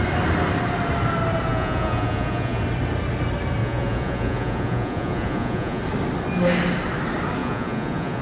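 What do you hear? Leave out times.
Yokohama subway 3000A-type train arriving and braking to a stop.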